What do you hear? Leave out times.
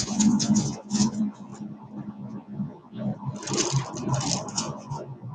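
Many strands of turquoise stone beads clicking and rattling against one another as they are handled and shaken.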